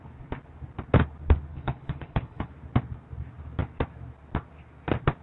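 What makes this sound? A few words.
computer clicks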